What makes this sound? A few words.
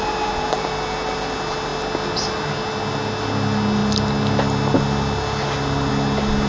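hum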